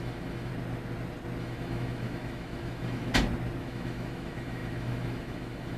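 Vehicle engine idling with a steady low hum, and a single sharp knock a little over three seconds in.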